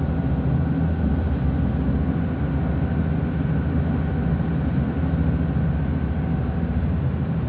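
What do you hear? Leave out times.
A ferry's twin Scania DI13 marine diesel engines running steadily at cruising speed, heard from inside the passenger cabin as a loud, even low drone with a thin steady tone above it.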